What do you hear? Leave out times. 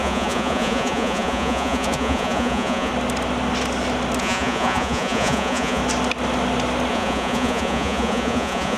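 Fire-engine motors and pumps running steadily at a burning building, mixed with the crackling of the burning wooden roof.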